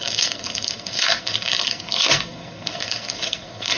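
Silver foil trading-card pack wrapper crinkling in the hands and being torn open, with two louder short rips about a second and two seconds in.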